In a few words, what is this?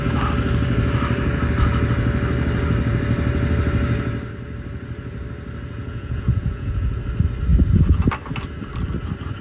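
engine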